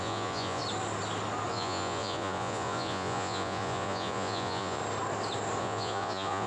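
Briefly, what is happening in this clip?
Outdoor ambience: small birds give many short, falling, high chirps over a steady high insect buzz and a constant low hum.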